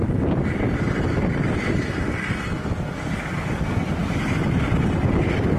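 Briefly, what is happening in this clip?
Boeing 777-300ER on final approach, its two GE90-115B turbofans giving a steady jet engine noise with a faint high whine. Wind buffets the microphone.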